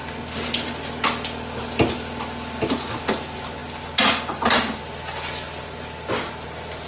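Scattered light knocks and clicks of kitchen items being handled, about seven over a few seconds, the loudest about three and a half seconds in, over a steady low hum.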